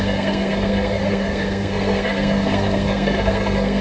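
Steady low hum with a constant hiss behind it, unchanging throughout.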